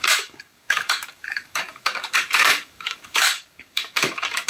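Cassette handled in a Pioneer CT-W205R double cassette deck: an irregular run of sharp plastic clicks and clacks from the cassette, its door and the transport buttons, stopping just before the end.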